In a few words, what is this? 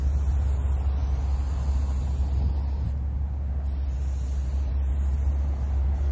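spray paint can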